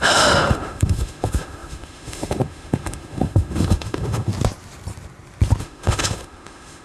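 Clip-on lavalier microphone being handled and re-clipped to a shirt: scattered faint clicks and rubs of fingers and fabric on the mic, with a louder brushing rush about half a second in.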